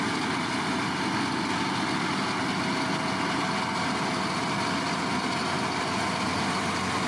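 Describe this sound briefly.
Heavy diesel farm machinery running: a Fendt tractor hauling a Beco Super 2800 tipping trailer across the field.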